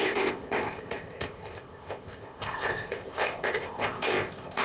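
Aluminium pressure cooker lid being fitted and twisted shut: a run of irregular metal clanks and scrapes, with a sharper clank just before the end.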